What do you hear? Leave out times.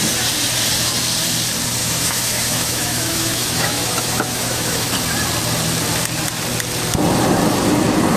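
Minced pork tteokgalbi patty sizzling on a flat steel griddle.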